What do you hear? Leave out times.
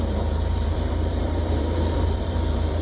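Inboard engine of a 1959 26-ft steel trawler running steadily under way, heard from inside the wheelhouse: a constant deep drone with a faint steady hum above it and a few faint knocks.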